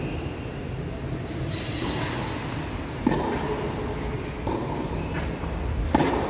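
Tennis ball being struck during play: two sharp racket hits about three seconds apart, with fainter knocks between them, over a steady low rumble.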